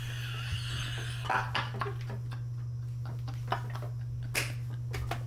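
A steady low electrical hum with a few short sharp clicks, the loudest about a second in, just after, and near the end.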